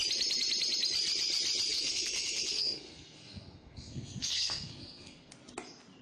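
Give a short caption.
Lovebird calling.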